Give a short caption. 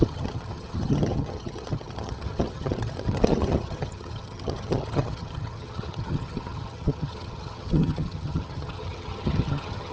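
Bicycle riding over a gravel track, with wind buffeting the microphone in irregular gusts and a faint steady hum underneath.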